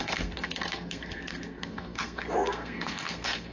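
Candy packaging crinkling as it is handled and unwrapped: quick, irregular crackles.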